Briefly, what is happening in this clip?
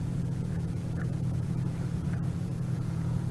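A motor running with a steady, even low drone, holding the same pitch throughout, with a few faint clicks over it.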